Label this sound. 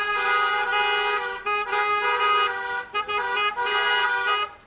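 car horn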